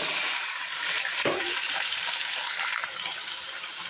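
Chopped mixed vegetables (radish, carrot, drumstick and others) sizzling loudly in hot oil in a steel wok as they are lightly fried and stirred, with a single knock about one and a half seconds in.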